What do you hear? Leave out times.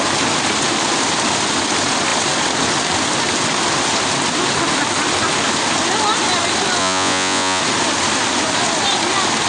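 Heavy rain pouring and floodwater rushing through a street, a steady, even wash of water noise, with people's voices faintly in the background.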